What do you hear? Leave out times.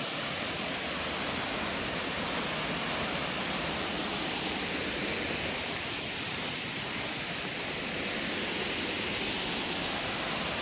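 Steady rushing roar of a waterfall, an even wash of falling water.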